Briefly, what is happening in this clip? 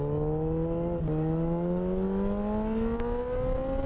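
Gen 3 Suzuki Hayabusa's 1340 cc inline-four engine accelerating, its pitch climbing steadily.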